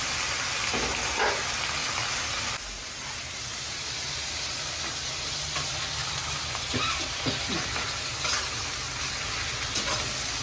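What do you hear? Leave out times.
Sliced onions and whole spices sizzling in hot mustard oil in a wok, with a metal spatula scraping and tapping the pan a few times.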